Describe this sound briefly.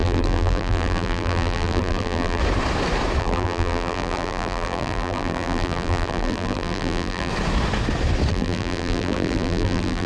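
Wind rushing over the microphone and skis running over hard groomed snow during a downhill run.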